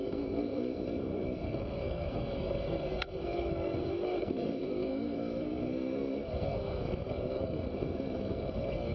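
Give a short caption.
Dirt bike engine under way on a rough trail, its pitch rising and falling again and again as the throttle is worked on and off.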